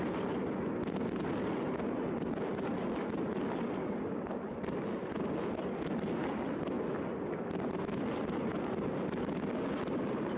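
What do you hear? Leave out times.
Fireworks display.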